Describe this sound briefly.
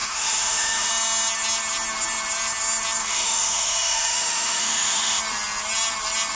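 Electric manicure nail drill running steadily with a pink cone-shaped bit against the nail at the cuticle, a faint high whine that dips briefly in pitch a few times as the bit is pressed on, with a light grinding hiss.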